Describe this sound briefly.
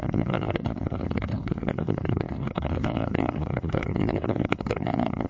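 Mountain bike rolling fast over a gravel dirt road: tyre rumble and rattling from the bike, with wind buffeting the camera's microphone.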